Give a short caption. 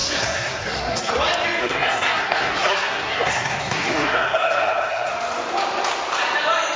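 Indoor futsal game in a reverberant sports hall: players' shouts and calls over each other, with sharp knocks of the ball being kicked and hitting the hard court.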